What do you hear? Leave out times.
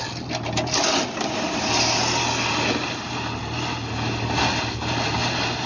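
JCB 3DX backhoe loader's diesel engine running steadily under load as the hydraulic backhoe arm works, with crushed limestone rattling and clattering out of the bucket into the truck bed.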